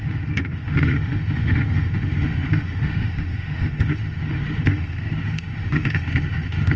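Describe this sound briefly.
Knobby fat bike tyre rolling over a snowy, leaf-strewn dirt trail. The handlebar-mounted camera picks up a steady low rumble from the tyre and wind, with frequent clicks and knocks as the bike jolts over bumps.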